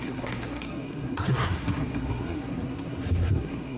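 Metal spoon scooping firm berry filling into a piping bag held in a plastic measuring jug: a sharp tap of the spoon about one and a half seconds in, a short scrape, and two dull knocks near the end, over a faint steady hum.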